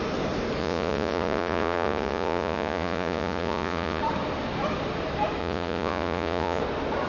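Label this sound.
siren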